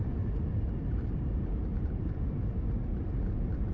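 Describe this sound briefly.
Steady low rumble of airliner cabin noise heard inside an Airbus A319: engine and airflow noise, unchanging in level.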